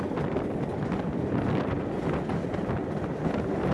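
Steady wind rush buffeting a microphone held out of a moving steam-hauled train's carriage window, over the rumble of the coaches running on the track.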